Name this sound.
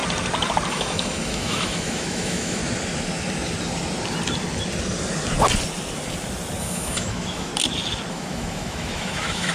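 fishing rod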